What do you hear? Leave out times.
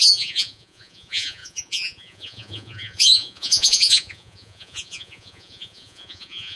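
Lovebirds chirping and chattering: many short, high-pitched chirps in quick clusters, broken by brief lulls.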